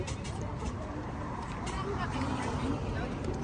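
Steady low rumble of outdoor background noise, with faint voices of people talking.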